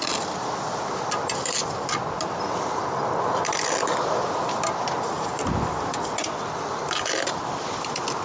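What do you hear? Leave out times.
Steel trowel and mortar scraping on brickwork.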